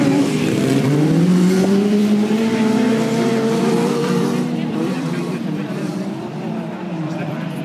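Autocross race car engines revving hard as the cars accelerate away across a dirt track. The engine note climbs in pitch for the first few seconds, then grows fainter as the cars pull away.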